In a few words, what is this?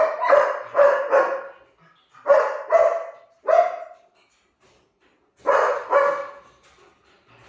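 dog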